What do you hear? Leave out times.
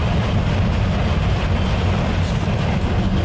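Two-section VL10U DC electric freight locomotive approaching at the head of a container train, with a steady loud rumble of locomotive and wagons on the rails.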